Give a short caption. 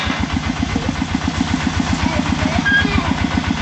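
Small stationary engine on a water-well drilling rig running steadily with an even, rapid thumping beat. A few sharp knocks cut through it.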